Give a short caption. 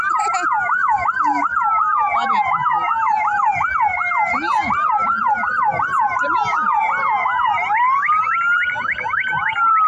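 Emergency-vehicle sirens sounding together.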